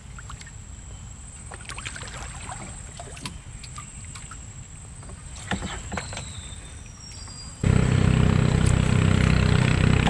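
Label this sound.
boat engine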